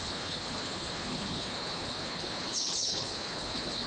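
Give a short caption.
Outdoor ambience: a steady background hiss with a few short bird chirps scattered through.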